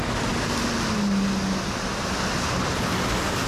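Ocean surf breaking and washing over the rocks of a jetty, with wind buffeting the microphone. A faint low steady hum runs underneath.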